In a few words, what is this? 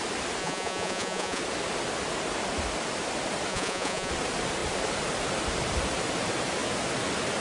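artificial rain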